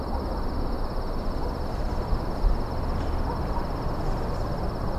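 The silence of an empty chapel recorded and turned up loud: an even hiss with a low rumble and a steady high-pitched whine.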